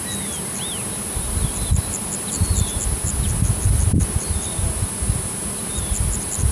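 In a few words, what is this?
insects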